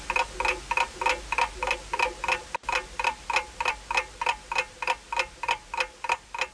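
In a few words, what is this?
clock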